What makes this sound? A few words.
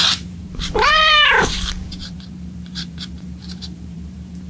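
cat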